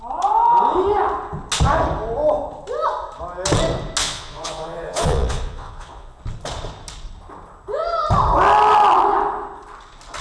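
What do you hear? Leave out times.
Kendo sparring: loud, drawn-out kiai shouts from the fencers, mixed with sharp cracks of bamboo shinai striking armour and thuds of stamping footwork on the wooden floor.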